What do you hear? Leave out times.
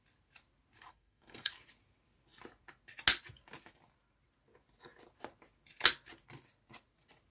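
A handheld corner rounder punch snapping through card corners at its 10 mm setting.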